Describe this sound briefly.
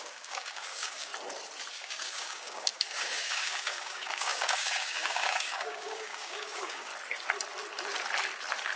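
Mountain bike rolling fast over a dry dirt trail strewn with leaves.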